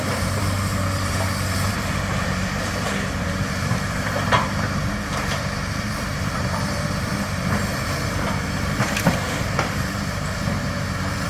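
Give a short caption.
Diesel engines of hydraulic demolition excavators running steadily, with scattered knocks and clatter of debris being worked.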